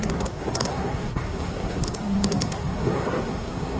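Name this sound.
smartwatch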